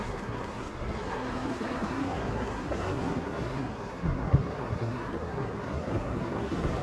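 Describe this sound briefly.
Wind buffeting the microphone over the steady wash of the sea at the shoreline.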